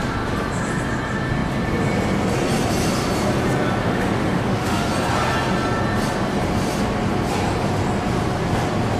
Transit Village, Boulder, CO, USA - WholeFood
1 February, 20:00